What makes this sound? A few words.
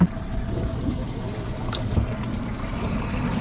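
cooler lid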